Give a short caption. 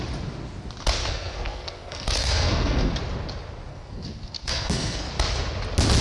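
Aerial firework shells bursting overhead in quick succession: more than a dozen sharp bangs, some close together, each trailing off in a hiss as the stars burn and fall.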